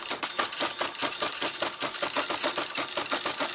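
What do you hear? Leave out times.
Epson LQ-300+II 24-pin dot matrix printer printing text in high-speed draft mode.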